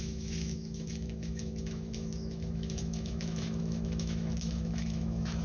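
Heap of dry brush and leaves burning, with sharp irregular crackles and pops, over a steady low hum.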